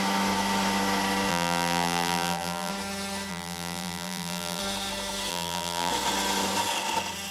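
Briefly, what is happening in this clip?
Desktop CNC router spindle with a 1/8 in O-flute end mill cutting a contour slot in 6061 aluminium plate: a steady whine with a hiss of cutting.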